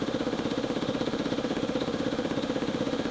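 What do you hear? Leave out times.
Ingersoll-Rand T30 two-stage, air-cooled piston air compressor (model 242-5D) driven by its 5 HP electric motor, running at a steady, even pace. It is pumping the tank back up after its pressure switch cut it in at 95 PSI.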